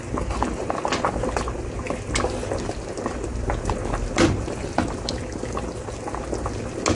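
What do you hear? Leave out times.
Soy-sauce braising liquid of Korean braised beef short ribs bubbling at a boil in a large pot.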